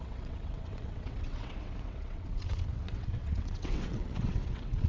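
Wind rushing over the microphone of a moving camera and the rumble of inline skate wheels rolling over rough asphalt, with a few sharp knocks from the play.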